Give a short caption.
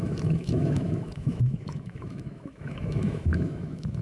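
Muffled underwater water noise from swimming in the sea: an irregular low sloshing rumble with frequent surges in loudness.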